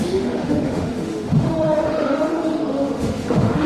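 Two dull thuds of bodies landing on judo tatami mats, about one and a half seconds in and again near the end, over children's voices echoing in a large hall.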